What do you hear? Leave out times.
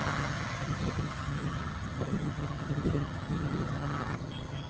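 Roadside traffic.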